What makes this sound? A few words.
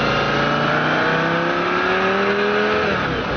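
car engine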